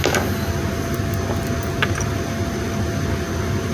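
Steady room noise with a few faint clicks, one just after the start and one about two seconds in, from a deck of tarot cards being handled.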